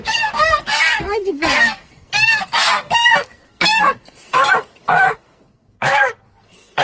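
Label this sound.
goose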